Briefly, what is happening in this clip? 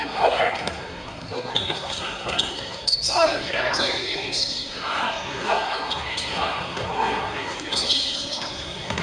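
A basketball game on an indoor hardwood court: the ball bouncing repeatedly on the floor amid indistinct shouts and calls from players, all echoing in a large gym.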